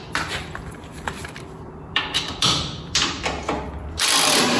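Cordless impact driver with an 18 mm socket loosening a mower shield bolt. A few scattered clicks and clanks come first as the socket is set on the bolt, then about four seconds in the driver starts suddenly, loudest at first, and keeps running.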